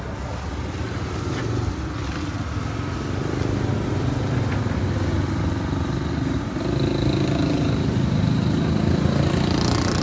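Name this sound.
vehicle engine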